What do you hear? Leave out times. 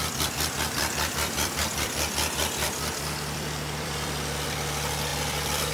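Diesel engine of a tracked rice combine harvester running hard while the machine works through deep paddy mud.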